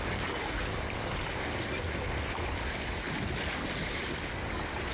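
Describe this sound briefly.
Water sloshing and lapping against a paddled kayak's hull, with scattered small splashes and wind buffeting the microphone now and then.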